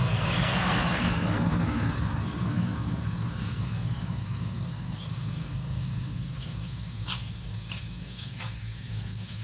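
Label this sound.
insects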